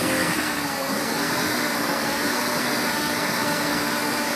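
Street-ported Mazda 13B two-rotor rotary engine with a Weber IDA carburetor running just after its first startup, with no idle speed set yet. A brief change in revs at the start, then it runs steadily.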